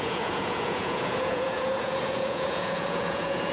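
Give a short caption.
Seibu 30000 series electric train pulling away: its traction motors whine in a tone that climbs slowly in pitch as it gathers speed, over the rumble of wheels on the rails.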